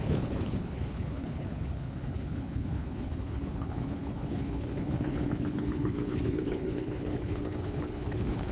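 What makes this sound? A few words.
motorcycle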